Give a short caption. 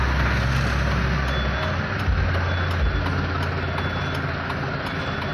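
Truck engine running with a steady low drone, heard from inside the cab as the truck creeps forward.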